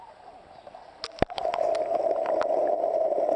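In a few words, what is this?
underwater water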